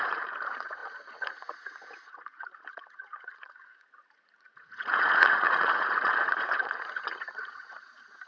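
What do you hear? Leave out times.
Scuba diver breathing underwater through a regulator.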